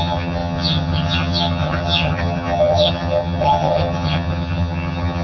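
Doves cooing repeatedly in low, wavering phrases, with many short, high chirps from small birds over them and a steady low rumble underneath.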